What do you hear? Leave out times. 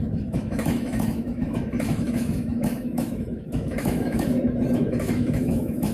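Passenger coaches of the Mumbai–New Delhi Rajdhani Express rolling slowly past close by. Their wheels click and knock irregularly over rail joints, over a steady low hum.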